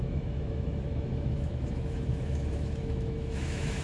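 Steady low rumble and hum heard from inside a van's cabin in an automatic car wash tunnel. About three seconds in, a hiss of water spray starts against the van as the restarted wash's sprayers come on.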